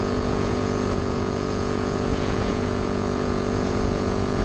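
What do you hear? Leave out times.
Coleman CT100U mini bike's Predator 212 Hemi single-cylinder four-stroke engine running at high revs under way.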